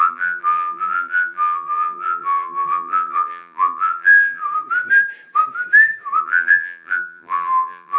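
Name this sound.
whistling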